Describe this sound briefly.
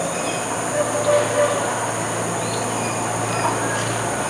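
A dove cooing.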